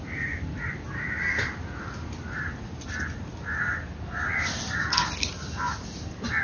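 A bird calling over and over in short, faint notes, about two a second. Two sharp clicks stand out about five seconds in.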